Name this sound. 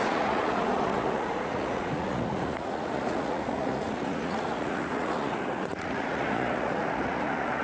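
skateboard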